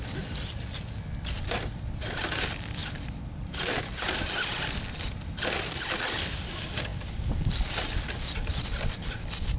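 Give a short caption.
Electric drive motor and gearbox of a radio-controlled rock crawler whining in short, irregular stop-and-go bursts as the throttle is worked, with its tyres scrabbling on rock.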